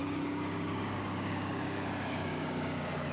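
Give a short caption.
Diesel semi truck engine running hard under full load while pulling a weight-transfer sled.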